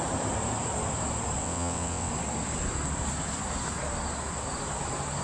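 Steady high-pitched insect chorus, over faint low background noise.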